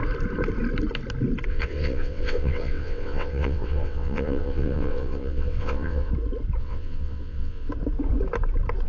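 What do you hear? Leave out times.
Muffled underwater sound picked up by a camera held below the surface: a steady low water rumble with scattered crackling clicks.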